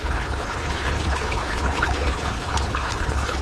Cleveland Way, Whitby, UK - water flowing from a culvert ...
water flowing from a culvert ... SASS ... background noise ... dog walkers etc ...